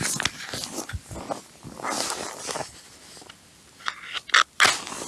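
Footsteps and handling crunching in snow. Near the end comes a short scratch and a sharp, loud snap as a match is struck and flares.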